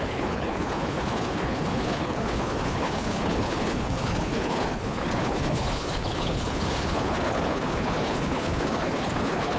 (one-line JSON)
{"title": "Les Aspres, France - Les Aspres, le coq", "date": "2014-02-13 16:40:00", "description": "Près d'une rivière on entend un coq qui chante, Zoom H6, micros Neumann", "latitude": "48.69", "longitude": "0.59", "altitude": "246", "timezone": "Europe/Paris"}